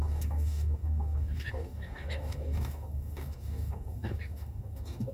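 Hen clucking in a few short, scattered calls over a low steady rumble.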